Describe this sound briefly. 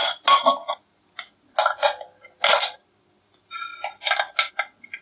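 Small metal lamp parts clicking and clinking as they are handled and fitted by hand against an aluminium lamp housing: scattered sharp taps and clinks with short pauses between them.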